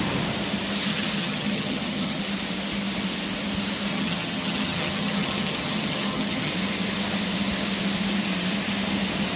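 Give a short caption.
LVD Axel 3015S 4 kW fibre laser cutting 20 mm mild steel: a steady hiss of the cutting jet over a low, steady hum.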